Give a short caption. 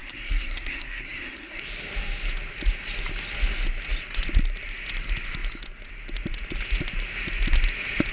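Skis sliding and scraping over snow at speed, with wind rushing over the camera microphone and frequent sharp knocks and thumps from bumps in the terrain; the rush swells louder a few times.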